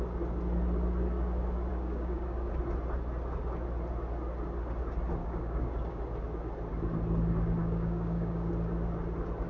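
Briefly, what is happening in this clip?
A car driving.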